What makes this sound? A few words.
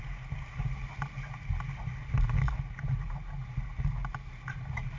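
sailboat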